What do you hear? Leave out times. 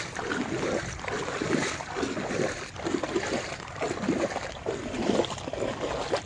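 Continuous irregular splashing of legs wading through shallow floodwater, as a dog trots along the flooded lane.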